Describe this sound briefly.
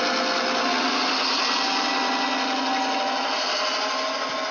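G-scale model diesel locomotive's ESU sound decoder playing a diesel prime mover sound through its small speaker, over the whine of its running motor and gears. The owner says the sound is closer to an EMD 16-645 prime mover than the GE engine a Dash-9 should have.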